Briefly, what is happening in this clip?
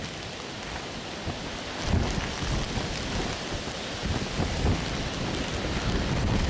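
Hurricane wind and rain.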